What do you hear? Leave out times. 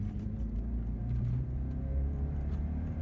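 1992 Alfa Romeo 33 1.3's flat-four boxer engine, running on freshly fitted spark plugs, heard from inside the cabin while driving: a steady low drone.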